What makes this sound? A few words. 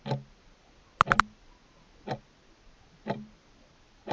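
clock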